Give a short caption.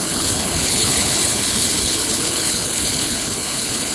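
Flaser Hulk 200 handheld laser cleaner ablating rust off a steel plate: a steady hiss with a rapid fine crackle as the beam sweeps the surface.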